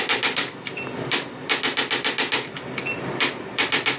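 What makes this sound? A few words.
percussion instrument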